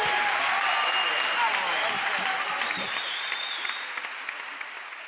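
Audience applauding, with a few whistles and shouts, fading out steadily.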